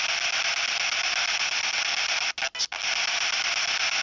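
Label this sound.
radio static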